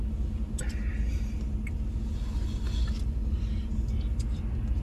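Steady low rumble of an idling truck heard inside its cab, with a few faint clicks and a brief rustle.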